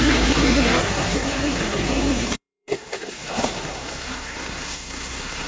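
Bus engine running under way with road noise, heard from inside the cab; the sound cuts out nearly two and a half seconds in, and then a quieter engine hum carries on inside the crowded bus with passengers' voices.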